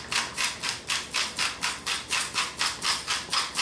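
Quick, even scraping strokes, about four a second, from a utensil stirring mashed potatoes in a glass mixing bowl.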